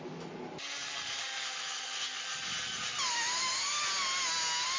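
A power grinder running, first as a steady hiss, then from about three seconds in with a whine that wavers in pitch as it grinds. This is the cracked weld being ground out of the aluminum before it is rewelded.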